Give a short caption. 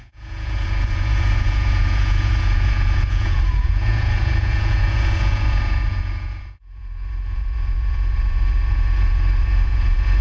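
Motorcycle at road speed heard from a bike-mounted camera: engine running steadily under a heavy rumble of wind on the microphone.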